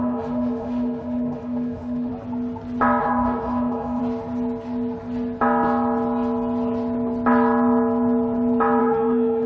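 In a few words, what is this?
bell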